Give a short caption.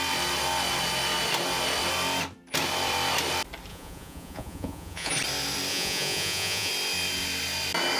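Cordless drill with a Forstner bit boring a hole in a wood block.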